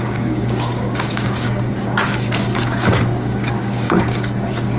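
A thick deck of tarot cards being shuffled by hand, with soft rustling and light taps of the cards against each other and one sharper snap about four seconds in. A steady low hum runs underneath.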